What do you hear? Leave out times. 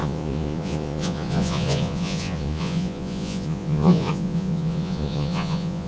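Dogs growling low and steadily while play-fighting, a Caucasian shepherd puppy and a large curly-coated poodle-type dog. A few short, sharper sounds cut in.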